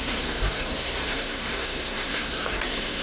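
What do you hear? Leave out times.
Battery-powered toy train running around its plastic track: a steady hiss with a faint, constant hum from its motor.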